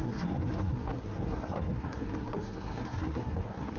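Wind buffeting the microphone over water lapping against a small boat, with a run of short knocks and splashes, a bit more than one a second, as a lobster pot is hauled up by its rope over the side.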